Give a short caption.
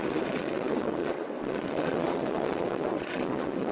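Strong wind rushing over a camcorder microphone above choppy water.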